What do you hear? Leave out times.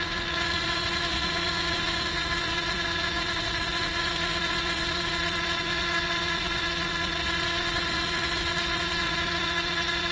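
The HobbyKing Breeze 2 model plane's electric motor and propeller whining steadily under power, heard from the onboard camera with wind rush underneath.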